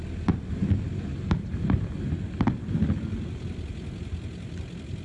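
Aerial fireworks shells bursting: about six sharp bangs in the first three seconds, some in quick pairs, over a low rumble.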